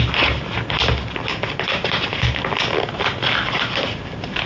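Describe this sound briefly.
Paper packing bags crinkling and rustling in irregular bursts as they are opened and handled by hand, with sharp crackles throughout and a single soft knock late on.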